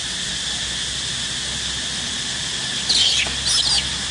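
Young macaque squealing twice in quick succession about three seconds in, high-pitched and short, during rough play-wrestling. A steady high insect drone runs underneath.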